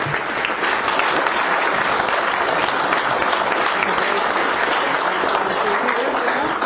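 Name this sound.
audience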